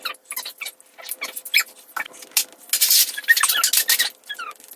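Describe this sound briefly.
A makeup sponge dabbing and patting cream face paint onto skin, heard as rapid, irregular squeaky taps and wet smacks, played fast-forward.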